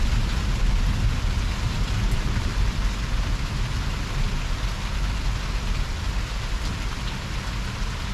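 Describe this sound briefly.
Heavy rain falling steadily in a thunderstorm.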